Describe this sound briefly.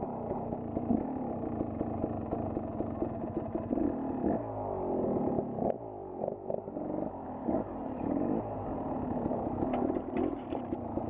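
KTM 300 XC-W's two-stroke single-cylinder engine running under load as the dirt bike climbs a steep trail, its revs dropping and picking up again several times.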